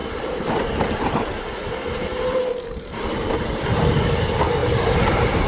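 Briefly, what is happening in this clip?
Mountain bike riding down a trail: constant rumble and rushing noise, with a steady whine from the bike that comes and goes several times.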